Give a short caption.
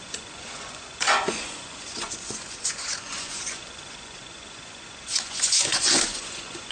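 Pokémon trading cards sliding and rubbing against each other as a small stack is fanned out and squared up in the hands.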